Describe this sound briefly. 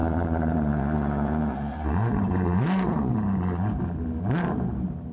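Ferrari Monza SP1's 6.5-litre V12 starting with a sudden loud catch and idling steadily.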